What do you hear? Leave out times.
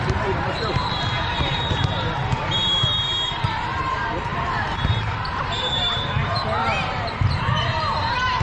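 Busy hall full of volleyball courts: steady chatter of many voices, volleyballs being hit and bouncing on the hard floor, shoe squeaks, and several short referee whistle blasts from nearby courts.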